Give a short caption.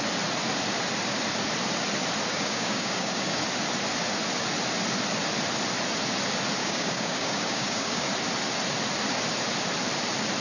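Steady rush of whitewater rapids pouring over boulders in a mountain river.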